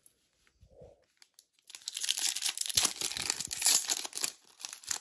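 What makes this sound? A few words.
card pack wrapper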